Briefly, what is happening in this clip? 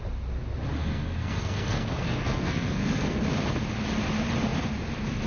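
Car engine and tyre and wind noise as the car drives down a mountain road.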